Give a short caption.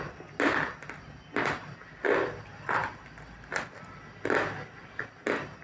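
Close-up chewing of crunchy food.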